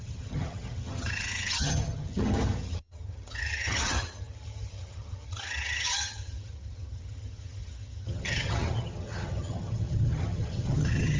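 Drongo calls: short, harsh notes at irregular intervals of one to two seconds, with a longer pause in the middle. A loud low rumble comes in over the last few seconds.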